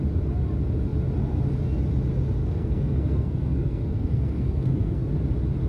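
Cabin noise inside a Boeing 757-200 as it lands: a steady low rumble from the engines and the air and runway beneath the plane.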